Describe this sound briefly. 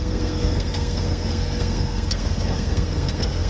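Engine and road rumble of a moving vehicle heard from inside it: a steady low drone with a faint steady hum and scattered short clicks and rattles.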